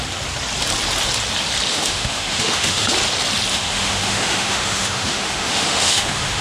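Small waves lapping at a sandy shoreline: a steady watery wash, with a few brief splashes about two and a half and five and a half seconds in.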